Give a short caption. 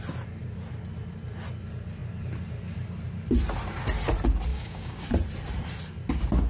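Cardboard takeout box and foil-lidded aluminium pan being handled: a few light clicks.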